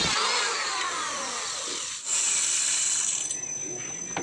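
Handheld electric planer shaving a wooden plank, then its motor winding down in a falling whine once the cut ends. About two seconds in, a steady high whir starts up again.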